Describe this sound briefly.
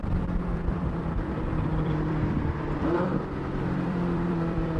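Ferrari 458 Italia's naturally aspirated V8 through an iPE exhaust, heard from inside the cabin on the move. The engine note rises and falls repeatedly with throttle, and its pitch jumps sharply several times at gear changes.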